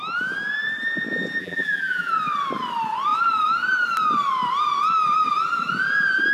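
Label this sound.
fire engine siren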